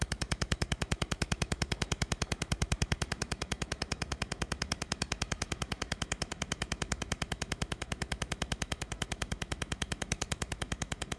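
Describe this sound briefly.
Mould laser welding machine firing rapid, evenly spaced laser pulses along a seam in 1 mm stainless steel sheet, each pulse a sharp snap, over a low hum.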